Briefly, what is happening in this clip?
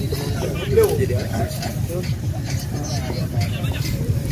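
Indistinct chatter of several nearby voices, with no clear words, over a steady low rumble.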